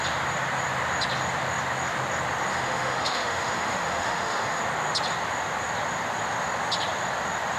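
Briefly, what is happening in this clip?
Steady rushing background noise.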